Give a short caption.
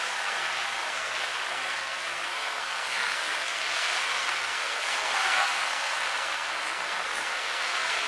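Steady rushing outdoor background noise, like distant water or traffic, with a few faint high ticks scattered through it.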